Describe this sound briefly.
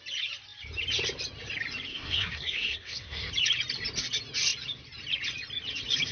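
Several budgerigars chattering and chirping continuously, a dense mix of warbling calls and short sharp notes.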